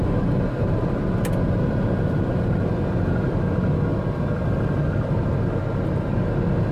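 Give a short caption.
MAN concrete mixer truck's diesel engine and road noise heard from inside the cab while driving at steady speed.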